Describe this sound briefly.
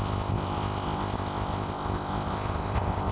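Motorcycle engines running at road speed, with heavy wind rush over the microphone of the moving bike.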